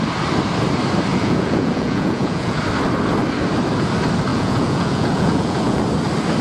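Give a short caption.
Boeing 737 CFM56 jet engines at taxi power, a steady rumble, mixed with wind buffeting the microphone.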